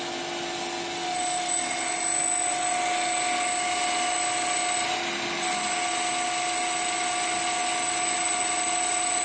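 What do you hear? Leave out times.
Small CNC turret lathe machining a metal part: motors and cutting running with a steady whine and hum.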